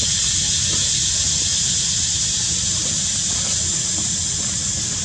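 Steady high-pitched insect chorus, cicada-like, with a low rumble underneath.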